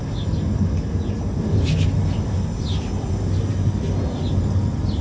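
Single-burner camping gas stove burning steadily at full flame under a cast grill plate, a low, even rush. Faint short chirps sound high above it, and there is one sharp click about two seconds in.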